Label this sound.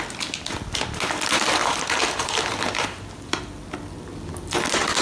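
plastic bag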